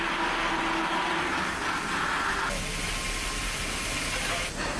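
Steady mechanical hiss and hum of machinery, with the sound changing abruptly about two and a half seconds in and again near the end.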